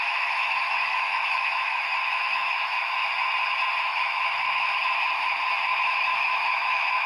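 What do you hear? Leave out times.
Jouef HO-scale BB 67455 model diesel locomotive and its coaches running along the track, its motor and wheels making a steady mechanical noise that grows gradually louder.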